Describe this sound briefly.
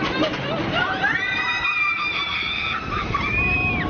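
Riders screaming on a wooden roller coaster, several voices overlapping in long high held and gliding cries, over a steady rush of wind on the microphone and the rumble of the moving train.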